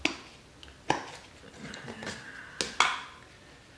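Snap-on lid of a small plastic tub being pried open by hand: a few sharp plastic clicks and snaps, the last two close together near the end.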